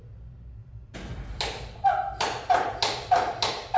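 Footsteps on the spray booth's metal floor grating: a quick run of sharp knocks, about three a second, starting about a second in, some followed by a brief ring.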